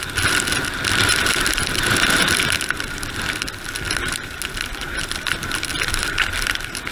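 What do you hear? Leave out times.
Mountain bike ridden fast downhill over a wet, rocky dirt trail: tyres crunching and the bike and camera mount rattling and clicking over the bumps, with a steady rushing noise throughout.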